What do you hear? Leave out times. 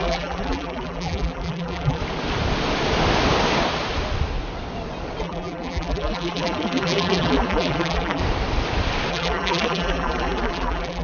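Mediterranean sea waves washing up on a sandy beach.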